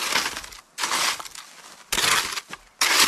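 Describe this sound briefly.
Footsteps crunching in snow.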